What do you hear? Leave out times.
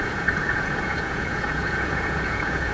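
Waterfall pouring steadily into an indoor koi pond, a continuous splashing rush of falling water with no breaks.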